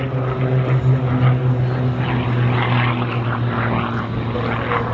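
Edge 540 aerobatic plane's piston engine and propeller giving a steady low drone as it pulls up into a vertical climb, with a rougher buzz over the top for a couple of seconds partway through.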